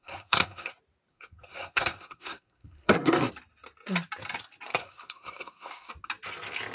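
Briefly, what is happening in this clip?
Cut pieces of plastic bottle crackling and clicking as they are handled and worked.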